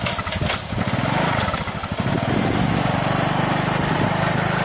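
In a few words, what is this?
engine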